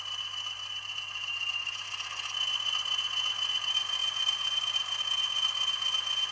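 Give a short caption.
Sound decoder of a Bachmann Class 20 diesel model playing a Class 20 English Electric engine through its small onboard speaker: a steady engine run with a high whine.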